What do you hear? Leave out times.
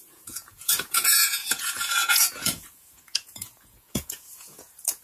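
Metal spoon scraping and clinking against the inside of a stainless steel pot, scooping up the last of the rice porridge.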